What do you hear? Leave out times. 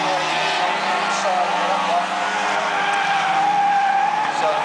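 Several Euro Rod race car engines running hard together as the pack laps the oval, their pitch rising and falling as they come off and on the throttle through the bends.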